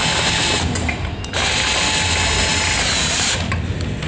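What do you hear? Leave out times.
Cordless power screwdriver driving the four mounting screws of an electric scooter's folding mechanism, in several short whirring runs with clicks between them.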